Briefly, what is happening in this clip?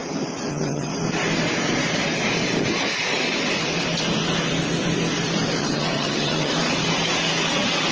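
An engine running steadily.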